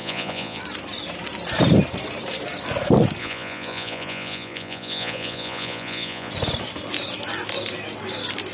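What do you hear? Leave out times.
Budgerigars fluttering and flapping their wings right against the microphone while chattering, with a few sharp wing-beat thumps.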